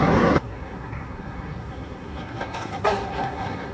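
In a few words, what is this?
train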